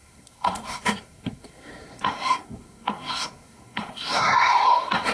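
Kitchen knife chopping hard-boiled egg on a wooden cutting board: a series of separate sharp knocks of the blade on the board. Near the end a brief pitched call, about a second long, sounds alongside.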